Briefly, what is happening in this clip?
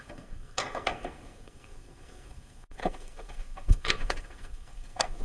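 Hands fitting a plexiglass sight-glass panel and its gaskets against the sheet-metal hydraulic tank of a skid steer and working its bolts: scattered light clicks.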